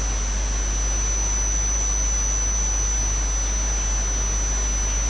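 Steady low electrical hum with a thin, constant high-pitched whine over faint hiss: the background noise of the recording setup, with no other sound.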